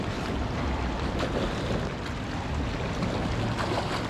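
Steady rush of pouring rain and flowing river water, with wind buffeting the microphone in low rumbles.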